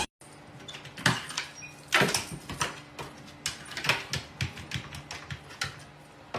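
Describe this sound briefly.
A series of irregular, sharp knocks and clicks over a faint steady hum.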